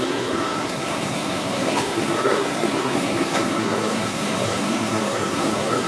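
Steady running noise of workshop machinery with a thin constant whine, broken by a few sharp clicks about a second or two apart.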